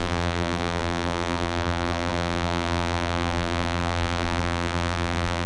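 Steady rushing of river rapids and falls, an even wash of white-water noise.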